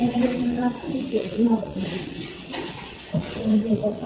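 A faint, indistinct human voice murmuring quietly.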